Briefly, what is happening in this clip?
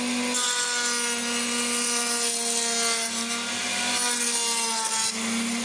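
JIB VSM50 router table's 1.5 kW motor spinning the cutter at a raised speed setting, a steady high whine.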